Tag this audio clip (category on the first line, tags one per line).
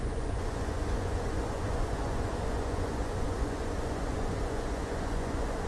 Soundscapes > Nature
natural-soundscape
field-recording
soundscape
meadow
raspberry-pi
alice-holt-forest